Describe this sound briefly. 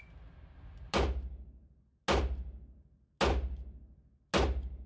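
Shot timer's start beep.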